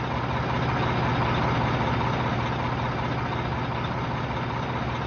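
Diesel engine of a truck-mounted mobile crane running steadily, a low even hum under broad engine noise.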